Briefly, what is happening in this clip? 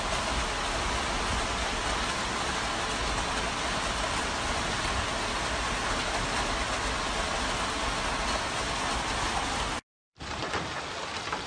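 Heavy rain pouring down with a dense, steady hiss, in three stretches cut together with two brief dropouts. In the last stretch, heard from inside a car, the rain comes as a rapid, uneven patter of sharp hits.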